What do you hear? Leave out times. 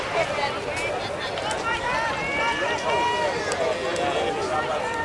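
Chatter of many voices.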